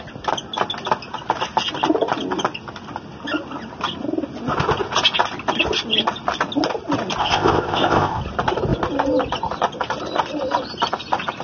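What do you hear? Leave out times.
Domestic pigeons cooing again and again, over a dense patter of short clicks from beaks pecking grain out of a plastic feed tray.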